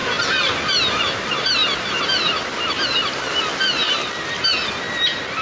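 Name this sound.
bird flock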